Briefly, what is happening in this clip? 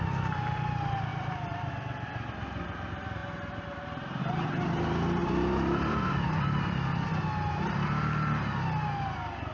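Small commuter motorcycle's engine running under way.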